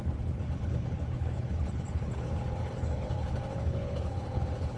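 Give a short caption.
A queue of motorcycles idling and rolling slowly past, their engines running steadily, with the pitch rising and falling as riders open and close the throttle. A few short sharp clicks sound over the engine noise.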